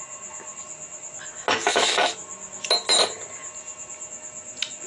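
Porcelain coffee cup, saucer and teaspoon clinking and knocking in a few short bursts, the loudest about two seconds in, over a cricket's steady, rapidly pulsing high trill.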